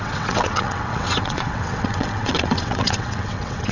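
Rummaging sounds: scattered soft clicks and crinkles as a plastic water bottle is searched for and handled inside a car, over a steady low hum from the car.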